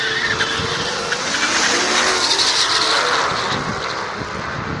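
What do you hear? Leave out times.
Two Ford V8s, a 2015 Mustang GT's 5.0 and a Shelby GT500KR's supercharged 5.4, launching at full throttle off a drag-strip start line with tyre squeal.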